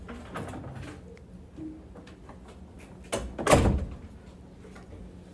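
A few light knocks, then a louder double thud about three seconds in.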